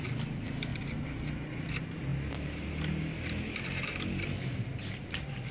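Wheels of a diecast Toyota Coaster model bus rolling over rough, gritty concrete as it is pushed by hand: a steady low rumble with scattered small clicks and crunches of grit.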